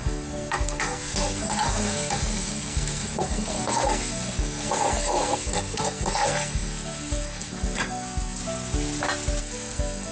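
Sliced onions frying in hot oil in a small metal karahi, sizzling steadily, while a metal spatula stirs them with scraping and clinking against the pan; the sharpest clink comes about three seconds in.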